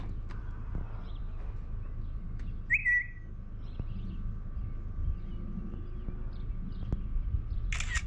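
Birds chirping: scattered small chirps, one loud short high whistle about two and a half seconds in, falling slightly, and a brighter chirp near the end, over a faint steady tone.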